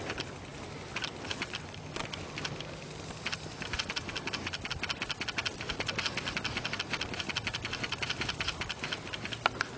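Dry grass stalks and foliage rustling and crackling as they are shaken and brushed close to the microphone, scattered at first, then a quick, regular run of crisp ticks from about three and a half seconds in.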